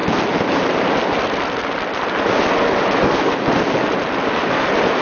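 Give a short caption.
Fireworks going off in a dense, unbroken barrage of overlapping bangs and crackling.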